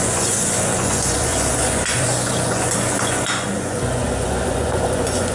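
Onion and spice masala sizzling in oil in a cast-iron kadai while a metal spoon stirs it, with a few sharp clicks of the spoon against the pan. The oil has just been topped up and the masala is being sautéed.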